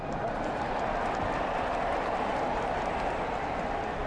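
Crowd applause and cheering, a dense steady roar with many claps, starting abruptly just after the start.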